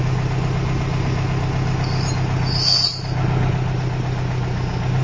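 Farm tractor's diesel engine idling steadily, with a brief high-pitched squeak a little past halfway.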